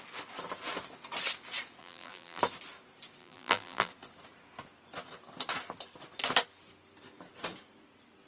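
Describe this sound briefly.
Metal wire grill rack and toaster plate clinking and rattling as they are handled and set onto a portable gas stove, along with a fabric pouch rustling.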